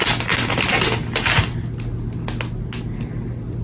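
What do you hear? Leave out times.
A plastic pen packet being torn and pulled open by hand.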